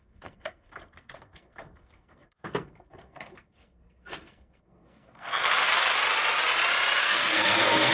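Scattered knocks and clunks as a wooden board is clamped in a bench vise. About five and a half seconds in, a corded electric drill fitted with a small chainsaw attachment starts up: a loud, steady motor and chain whine with a high tone rising in pitch as it spins up.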